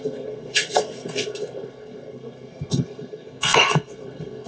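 Kitchen knife slicing through red potatoes and striking a wooden cutting board: a few separate chops, the loudest about three-quarters of the way through.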